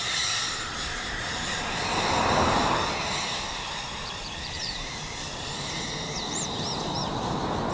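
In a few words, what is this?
birds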